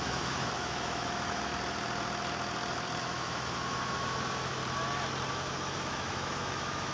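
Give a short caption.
Tractor engine running steadily while driving a thresher as bundles of crop straw are fed in: a constant low engine hum with a high whine that wavers slightly in pitch.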